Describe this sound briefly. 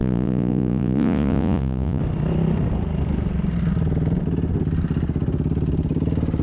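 Engine of a 450 off-road machine running at trail speed close to the microphone, steady with several short throttle blips, and some rattle from rough ground.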